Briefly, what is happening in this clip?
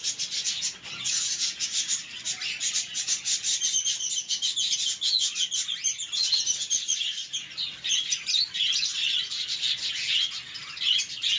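A colony of budgerigars chattering and chirping together, a dense, continuous mass of rapid high-pitched calls and warbles.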